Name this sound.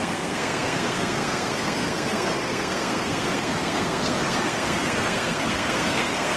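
waterfall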